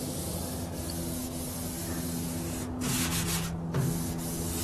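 A bare hand rubbing across freshly wet-sanded paint on a 1973 Mercury Cougar's steel fender, faint, with a few louder strokes about three seconds in. The owner takes the even rub as the sign that the sanding has smoothed the old paint.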